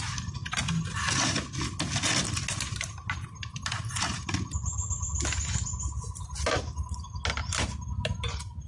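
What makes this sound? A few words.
bamboo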